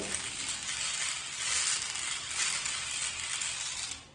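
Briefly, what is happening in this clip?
Electric epilator running against the skin of an underarm, its rotating tweezers plucking hair with a dense, rapid, high buzz.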